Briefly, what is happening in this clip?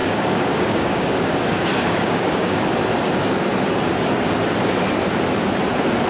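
Poultry processing line machinery running, a steady loud rushing noise with a few faint ticks.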